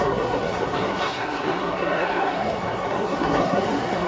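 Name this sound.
ship horn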